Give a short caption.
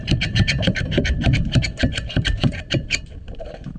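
Underwater scraping and rubbing against a boat's propeller shaft by the cutlass bearing, working wrapped braided fishing line free: a run of rapid rasping strokes with irregular knocks, in uneven spells.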